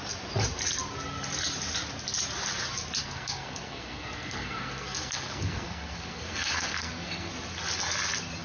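Dried herb leaves being stripped from their stems and crumbled by hand over a ceramic plate: irregular dry crackling and rustling, with a soft knock about half a second in. A faint steady low hum sits underneath.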